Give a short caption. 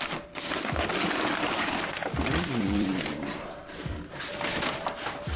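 Crumpled kraft packing paper and plastic bags crinkling and rustling as hands rummage through a cardboard box, in dense crackly spells.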